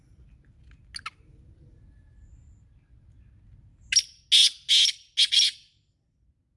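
Male black francolin calling: a quick pair of sharp notes about half a second in, then four loud, rasping notes in quick succession near the end.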